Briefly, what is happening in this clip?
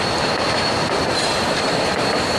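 Slow-moving passenger train of EMD F40PH-2 locomotives and coaches on curved track.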